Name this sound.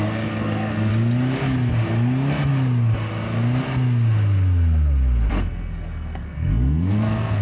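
4x4 engine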